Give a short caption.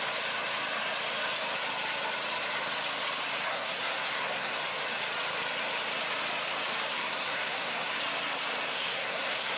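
Garden tractor engine running steadily under load, driving a PTO-powered rear rotary tiller that churns through garden soil: an even, dense mechanical noise over the engine's steady note, unchanging throughout.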